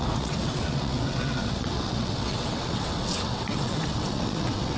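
Cleaver cutting through chunks of raw beef onto a plastic cutting board: a couple of soft knocks, the clearest near the end. A steady high-pitched whine runs underneath.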